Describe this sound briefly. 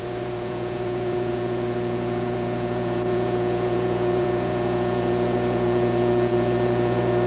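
A steady hum of several held tones at once, slowly growing louder.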